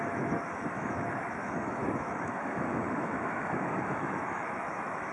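Distant Learjet 60 business jet's twin turbofans making a steady rush as it rolls along the runway, with gusts of wind buffeting the microphone in the first half-second.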